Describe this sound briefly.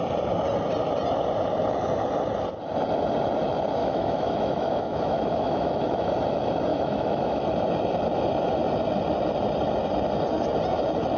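Gas torch flame blowing steadily against a lemon's skin, a constant hiss.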